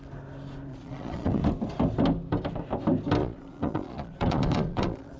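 Replacement sliding-door window glass of a Toyota Sienna knocking against the door frame and internals as it is worked down into the door, where it catches on the door handle cable. Irregular sharp knocks, coming thick and fast from about one and a half seconds in.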